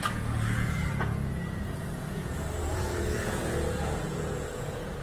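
A motor vehicle's engine runs close by, a low rumble that is the loudest sound. Under it is the sizzle of bananas deep-frying in a large wok of bubbling oil, with two sharp clicks in the first second or so.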